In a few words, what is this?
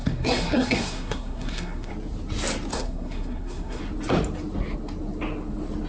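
baby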